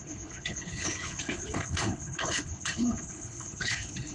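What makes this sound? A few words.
wok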